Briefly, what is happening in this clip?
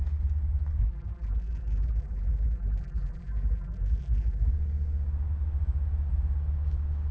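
A steady, deep low rumble that runs on without a break, with nothing sudden over it.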